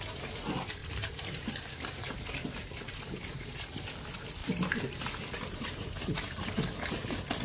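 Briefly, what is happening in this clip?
A group of pigs eating at a trough: wet chewing and slurping with scattered short, low grunts.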